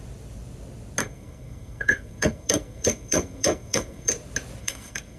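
A pen tip clinking against a small glass water jar, about a dozen light, ringing taps at roughly three a second, as the pen is swished in the water to rinse the ink off.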